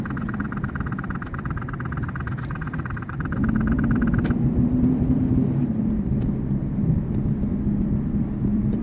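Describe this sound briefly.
Heavy truck's diesel engine and road noise heard from inside the cab while driving: a steady low drone whose pitch rises and falls a few times as the engine pulls.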